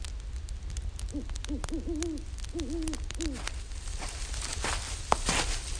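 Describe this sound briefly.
Owl hooting in two runs of short, arched hoots, over a steady low rumble and scattered crackling clicks.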